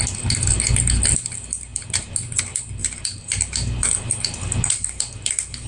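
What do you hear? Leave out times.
Metal spoon scraping carbon out of a briar tobacco pipe's bowl: rapid, irregular scratching clicks of metal on the bowl wall.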